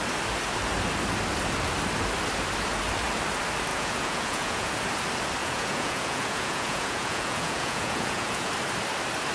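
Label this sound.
thunderstorm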